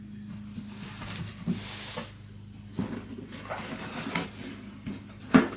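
A cardboard gift box being handled and its flaps opened: a soft rustle of cardboard, then several light knocks and taps, the sharpest about five seconds in. A faint steady low hum runs underneath.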